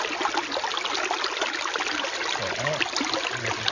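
Creek water flowing and trickling steadily.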